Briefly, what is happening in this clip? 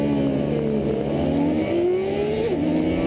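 Yamaha FZR400RR's inline-four engine heard from on board.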